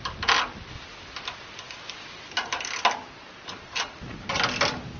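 Small metal brackets and nuts being fitted by hand onto a gas grill's steel frame: irregular light clicks and rattles, some coming in short clusters.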